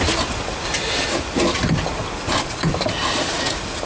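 A few faint, scattered metallic clicks as a steel case-splitter tool is worked onto a chainsaw engine's crankcase in a tight fit; otherwise quiet.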